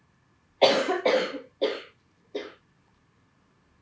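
A person coughing four times in quick succession, each cough weaker than the last.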